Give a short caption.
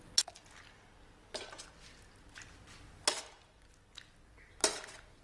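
Metal tongs knocking and clicking against a plastic tub while boiled cassava leaves are stirred in cold water, with light sloshing of water. Four sharp clicks stand out over the stirring.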